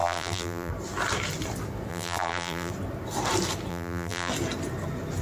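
A hand squeezes and kneads chopped spinach leaves with gram flour (besan) in a plastic bowl, mixing a dry pakora mix with no water. It makes faint, irregular squishing and rustling, a soft burst about once a second.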